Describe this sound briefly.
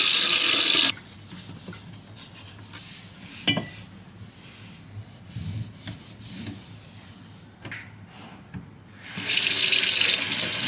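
Kitchen tap running into a stainless steel sink, water splashing steadily.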